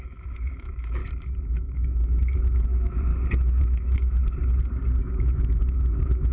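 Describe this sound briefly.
Mountain bike ridden fast over a dirt singletrack, heard through a bike-mounted GoPro: a steady heavy wind rumble on the microphone with tyre noise over the ground. Sharp rattles and knocks come from the bike over bumps, a few of them standing out.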